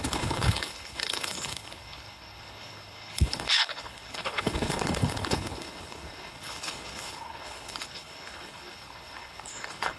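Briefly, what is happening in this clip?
Loud, steady, high-pitched insect drone in dry forest.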